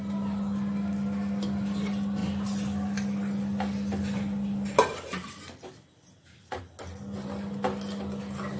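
Metal ladle scraping and clinking against a metal cooking pot as thick dal is scooped and stirred, over a steady low hum. The hum stops about four and a half seconds in with a sharp clink and comes back about two seconds later.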